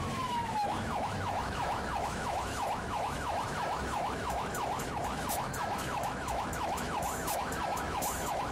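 Ambulance siren heard from inside the vehicle's cab: a falling wail that, about half a second in, switches to a fast yelp sweeping up and down about three times a second, over the ambulance's engine running.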